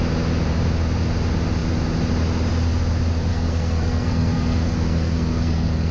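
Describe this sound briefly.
Piper Cherokee 180's four-cylinder Lycoming engine and propeller droning steadily in flight, heard inside the cockpit under a steady hiss of airflow and cabin noise.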